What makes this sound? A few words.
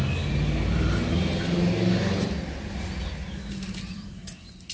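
parakeet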